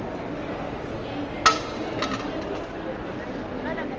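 Crowd chatter in a large hall, with one sharp clink about one and a half seconds in and a fainter one about half a second later.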